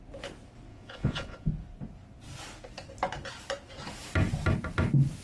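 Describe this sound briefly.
Metal spoon scraping and clinking against the inside of a tin can of sweetened condensed milk to get the last of it out.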